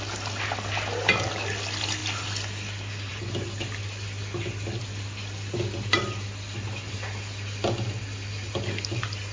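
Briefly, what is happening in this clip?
Beef curry broth boiling hard in a metal pot, bubbling with a steady wash of sound over a low hum, broken by a scattering of sharp clicks and pops.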